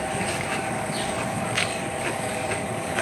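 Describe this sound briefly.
A person eating noodles and fresh vegetables: chewing and mouth smacks, with a few sharp clicks scattered through, over a steady background hiss.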